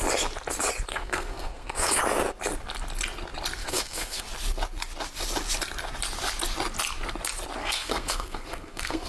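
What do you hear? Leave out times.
Close-miked chewing and biting of braised meat and beef tendon in chili oil: a dense run of wet, sticky smacks and small crunches.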